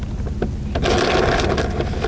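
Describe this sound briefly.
Food-prep handling sounds: a plastic crouton bag rustling and croutons being put onto a tuna sandwich on a paper plate. Scattered clicks run through it.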